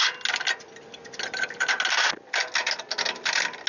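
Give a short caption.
Small hand-held grinder with a sanding disc working bare car-body sheet metal, starting and stopping many times with a steady motor whine under the rasp of the disc.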